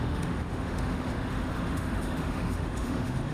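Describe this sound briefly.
Steady low rumble of wind buffeting the microphone, with a few faint ticks over it.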